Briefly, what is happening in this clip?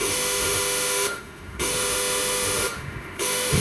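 Soviet-made level-crossing warning horn (buzzer) sounding the crossing warning.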